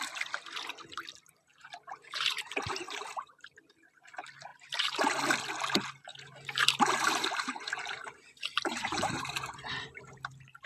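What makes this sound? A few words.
water splashing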